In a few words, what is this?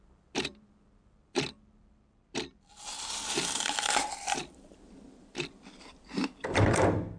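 clock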